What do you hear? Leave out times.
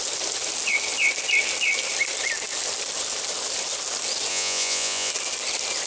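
Steady rain hiss.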